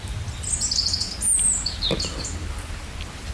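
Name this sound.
bird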